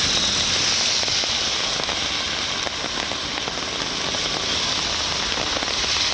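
Heavy rain falling on a city street: a dense, steady hiss of drops. Vehicles pass along the wet road.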